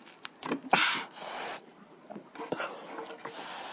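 Close-miked eating sounds: two breathy rushes, about a second in and near the end, with small wet clicks from chewing and from fingers handling the food.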